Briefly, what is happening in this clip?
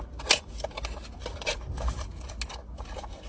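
Pistol cartridges and their packaging being handled: irregular small clicks, taps and rubbing as loose rounds are picked up and shifted about.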